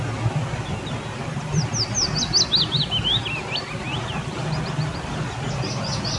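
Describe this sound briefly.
A small songbird singing two runs of quick, high chirps that step down in pitch.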